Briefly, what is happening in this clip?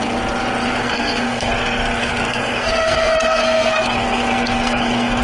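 Small metal bench lathe running steadily with a whining gear train while turning a brake rotor hub.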